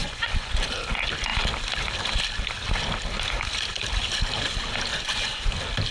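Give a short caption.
River water rushing and sloshing around a kayak hull in choppy rapids, with irregular splashes of double-bladed paddle strokes and a low rumble underneath.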